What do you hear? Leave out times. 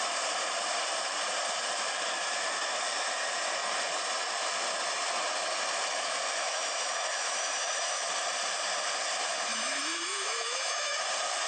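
Model gas turbine (Jakadofsky Pro 6000) of a large scale RC Gazelle helicopter running on the ground, a loud steady whine and hiss.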